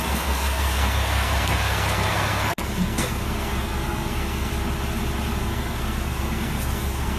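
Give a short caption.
Diesel railcar engines idling steadily with a low drone, in three cut-together stretches.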